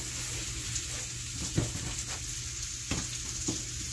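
A steady background hiss with a low hum, broken by four brief soft knocks and rubs as hands set down dough and wipe a stone countertop.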